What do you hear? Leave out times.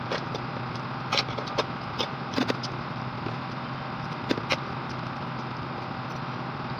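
Spoon and fork clinking and scraping against a plate of rice in sharp, irregular clicks, over a steady background hum.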